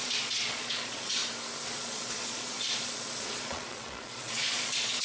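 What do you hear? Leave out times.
Workshop room tone with a steady low hum, broken by a few short, faint scuffs and rustles of someone moving about and handling things.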